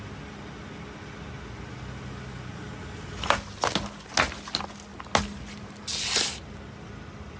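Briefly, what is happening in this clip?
Car engine running steadily at low speed while a tyre crushes objects.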